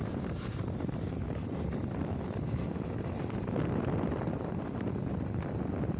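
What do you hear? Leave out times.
Steady wind rushing over the microphone of a moving Honda motorcycle, with the bike's engine running underneath.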